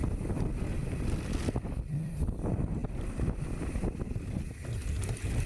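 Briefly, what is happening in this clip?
Mountain bike ridden fast down a dry dirt trail: a steady rumble of wind on the microphone and tyres on loose dirt, with frequent short knocks and rattles from the bike over bumps.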